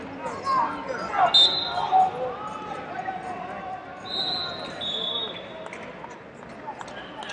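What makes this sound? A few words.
whistle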